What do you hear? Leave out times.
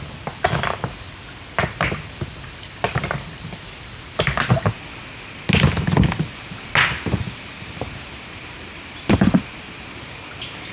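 Repeated sharp strikes, singly and in quick runs, like tool blows on wood, with a steady high-pitched insect buzz running underneath.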